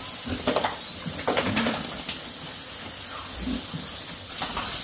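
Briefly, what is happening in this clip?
Hose spray hissing steadily as water rains onto pigs and a wet concrete floor.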